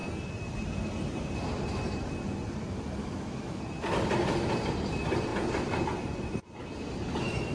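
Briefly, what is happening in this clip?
Large four-point contact ball slewing bearing being turned by hand, its steel balls rolling in the raceway with a steady rolling noise.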